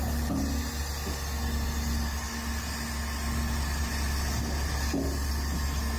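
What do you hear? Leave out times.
Heavy diesel earthmoving machinery running steadily at a low drone, with a few scattered metallic knocks and clunks.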